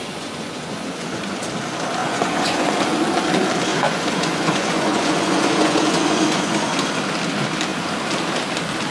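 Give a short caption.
HO scale Märklin model trains running on the layout's track: a steady rattle and rumble of small wheels on metal rails with scattered clicks.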